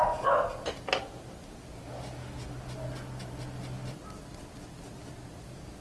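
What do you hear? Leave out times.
Graphite pencil scratching lightly on drawing paper in short sketching strokes.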